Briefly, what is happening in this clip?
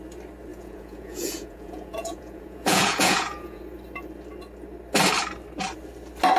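Metal soup can and spatula clanking against a stainless steel skillet as condensed cream of chicken soup is scraped out into the pan.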